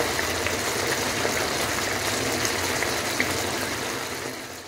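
Pork belly braising in a dark sauce in a pan, the sauce simmering with a steady bubbling hiss and faint scattered pops; it fades out near the end.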